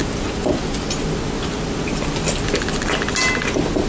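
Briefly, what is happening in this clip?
Metal fork clinking and scraping against a dinner plate.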